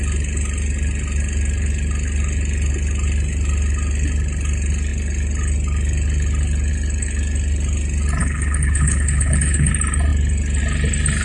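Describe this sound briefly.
Inside a car with the engine running: a steady low rumble.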